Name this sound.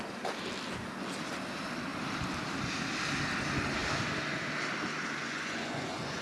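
ambient noise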